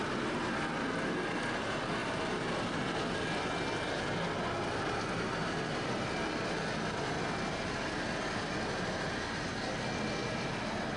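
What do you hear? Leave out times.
Automatic car wash heard from inside the car.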